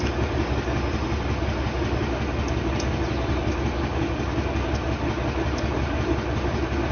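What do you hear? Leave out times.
Steady low mechanical rumble with a few brief, very high-pitched chirps.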